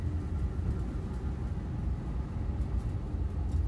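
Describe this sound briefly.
VW single cab pickup on the move, its air-cooled flat-four running through the stock muffler under a steady low rumble of road and driving noise.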